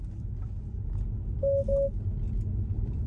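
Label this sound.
car road noise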